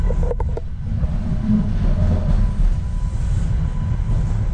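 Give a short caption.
Subway train heard from inside the car while running between stations: a steady low rumble of wheels and running gear, with a faint steady whine above it.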